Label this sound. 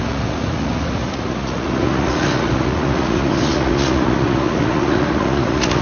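mechanical hum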